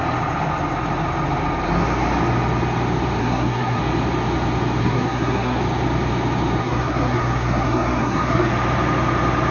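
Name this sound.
excavator engine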